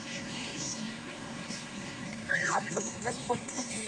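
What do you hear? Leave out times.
Young puppies whimpering faintly.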